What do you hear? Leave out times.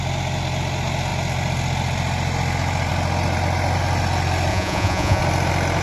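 Fiat 480 tractor's three-cylinder diesel engine running steadily under load while it levels soil with a blade.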